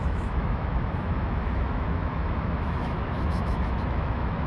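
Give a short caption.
Steady low rumble of outdoor noise, even throughout, with no meow standing out.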